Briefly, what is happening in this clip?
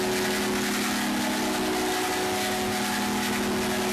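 Loud, heavily distorted and clipped audio effect: a harsh, unbroken wall of noise over several steady droning tones that shift a little in pitch now and then.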